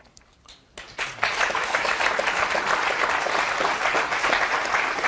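Studio audience applause that breaks out about a second in, after a brief hush, and holds steady as dense clapping.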